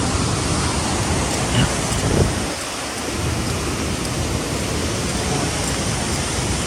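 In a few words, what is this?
stream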